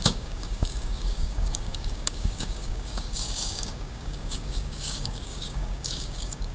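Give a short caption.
Scattered soft rustling and crackling from fishing gear being handled.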